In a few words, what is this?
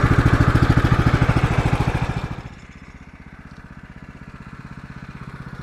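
sawmill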